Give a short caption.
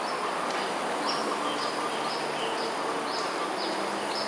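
Outdoor ambience.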